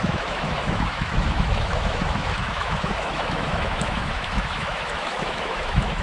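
Shallow, clear stream water running over a gravel and rock bed: a steady rushing hiss with an uneven low rumble underneath.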